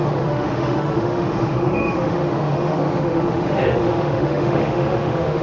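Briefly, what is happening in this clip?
Steady hum of idling vehicle engines, several pitches layered together and unchanging throughout, with a few faint clicks.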